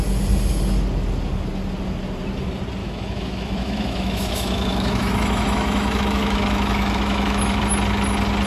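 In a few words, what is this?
bus engine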